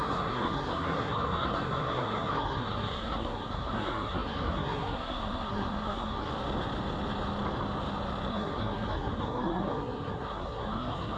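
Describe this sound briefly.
Motorcycle engine running steadily as the bike rides along at an even speed, under a dense rush of wind and road noise.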